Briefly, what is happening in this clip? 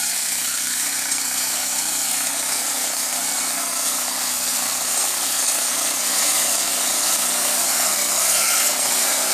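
Small petrol engine of a walk-behind bush-clearing machine running steadily while its 60 cm cutting bar cuts through undergrowth, growing gradually louder as the machine comes closer.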